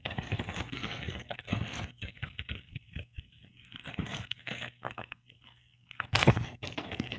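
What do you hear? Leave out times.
Close-miked crinkling and rustling of a plastic courier mailer bag as fingers rub, scratch and tap on it, with sharp clicks and crackles scattered through and a few brief pauses.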